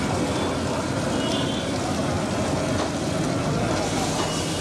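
Steady noise of a hot flat griddle and its burner while pav bhaji is mashed and scraped with a hand masher on the iron, faint clicks from the masher standing out now and then, over street traffic.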